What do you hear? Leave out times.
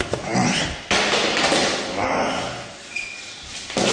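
Handling noise from a camera carried with its lens covered.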